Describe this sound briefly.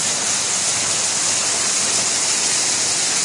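Steady rush of running water splashing into a shallow pool.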